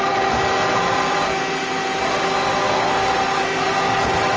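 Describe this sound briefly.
Daewoo Puma 10HC CNC lathe running under power.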